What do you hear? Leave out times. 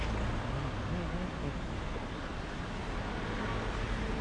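Steady vehicle noise.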